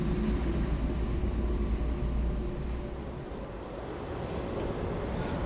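Steady low rumble of a car's cabin as the car rolls slowly along a ferry's car deck. About three and a half seconds in it gives way to the thinner, steady noise of the ferry's open car deck.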